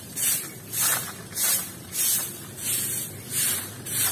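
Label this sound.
broom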